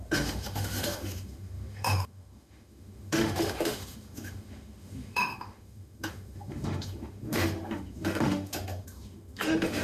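Metal ladle scraping and knocking against the sides of an aluminium pot as sago-vermicelli payasam is stirred, in irregular clatters. Milk is poured into the pot near the start.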